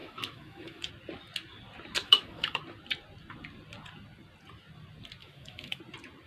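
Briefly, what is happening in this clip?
Close-up eating sounds: irregular sharp clicks and smacks from chewing and from handling crisp fried vegetable spring rolls.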